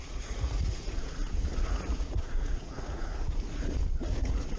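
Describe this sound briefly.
Mountain bike riding down a dirt trail.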